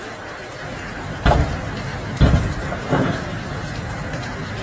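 Heavy blows against a house's front door as a team tries to force it: two loud bangs about a second apart, then a lighter knock.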